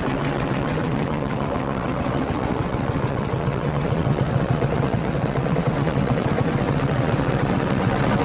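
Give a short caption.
Vintage single-cylinder diesel tractors, an Ursus and a Lanz Bulldog-type among them, running past one after another, their engines making a fast, regular beat.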